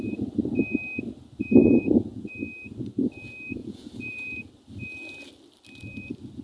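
Handheld Gilda Radar long-range locator beeping steadily: short, evenly spaced beeps of one pitch, a little more than one a second, over louder irregular rustling and scuffing.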